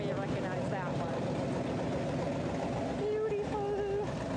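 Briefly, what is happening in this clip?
Voices of people talking close by, over a steady low drone.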